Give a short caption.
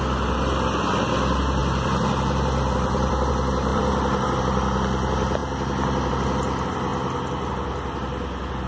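Coach bus engine running as the bus pulls away and drives past over cobblestones, with a steady rumble and tyre noise that swells as it passes and eases off as it moves away.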